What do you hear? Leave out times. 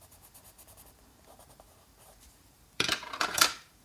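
Caran d'Ache watercolor pencil scratching on journal paper in quick, short back-and-forth shading strokes, faint and rhythmic.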